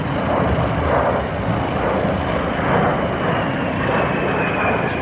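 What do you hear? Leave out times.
Boeing B-52H Stratofortress's eight turbofan jet engines running as it flies past: a steady rush of jet noise with a high whine that slowly falls in pitch.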